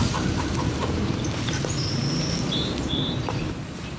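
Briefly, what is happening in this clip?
Oil sizzling and bubbling around a kookoo sabzi frying in a pan over a wood campfire, with a few sharp clicks and short bird chirps.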